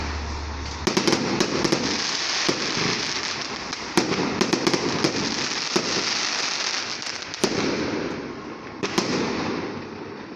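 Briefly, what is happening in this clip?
Fireworks display, aerial shells bursting overhead with dense continuous crackling.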